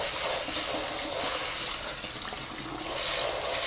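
Tap water spraying steadily onto yellow crookneck squash in a plastic colander in a sink, rinsing them.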